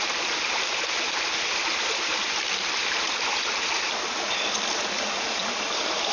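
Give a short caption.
Steady rush of a small rocky stream running over stones, with a few short, sharp crunches scattered through it as raw green guavas are bitten into.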